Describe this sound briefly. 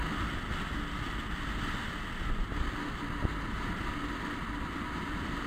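Wind rushing over the microphone and road noise from a scooter riding along a street, with a faint steady whine.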